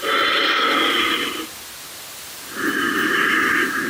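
A woman breathing audibly, two long breaths paced with an abdominal exercise: a louder one just after the start lasting over a second, then a softer one near the end.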